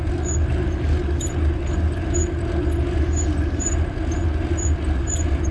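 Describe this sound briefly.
Steady wind rumble and rolling road noise while riding a bicycle.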